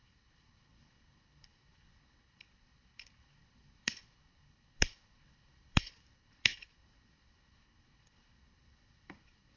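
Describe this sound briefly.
Small metal SPST toggle switch being snapped by hand.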